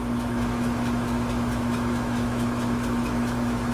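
A steady low electrical hum with a faint, fast, even ticking over it.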